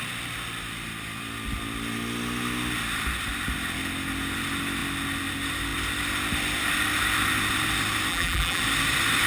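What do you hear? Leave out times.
Honda CB 250 RS single-cylinder four-stroke motorcycle engine on the move. Its pitch climbs and drops several times as it accelerates out of bends and rolls off, with heavy wind rush on the microphone.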